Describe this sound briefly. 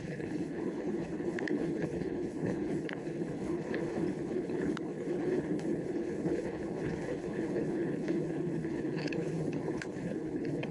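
Wind and road noise from a road bike riding on wet tarmac, picked up by a handlebar-mounted camera: a steady rushing with scattered sharp clicks and rattles as the bike goes over the road surface.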